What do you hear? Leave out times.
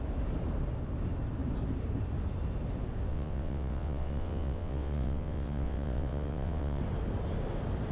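Steady road and wind noise of a car driving, a dense low rumble.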